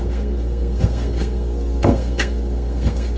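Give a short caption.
Chef's knife chopping shrimp on a plastic cutting board.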